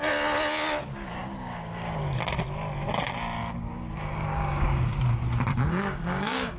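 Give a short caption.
Ford Ranger rally-raid race truck's engine revving hard and shifting up through the gears as it speeds past on a dirt track, several passes cut one after another.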